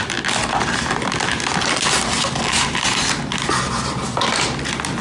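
Cardboard box and clear plastic blister tray of a Pokémon TCG theme deck being handled and unpacked: a run of small, irregular crinkles and crackles, with a few louder crackles near the end.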